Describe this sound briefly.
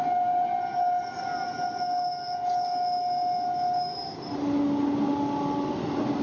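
EMU local train running past close by with a continuous rumble and wheel clatter. Train horns sound over it.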